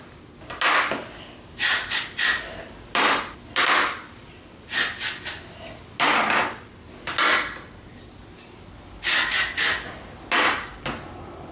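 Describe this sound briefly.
Hair being teased (backcombed) with a comb.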